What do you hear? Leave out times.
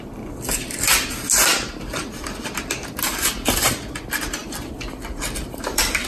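Cardboard backing and plastic blister of a Hot Wheels pack being torn and peeled open by hand: scattered short crackles and rips.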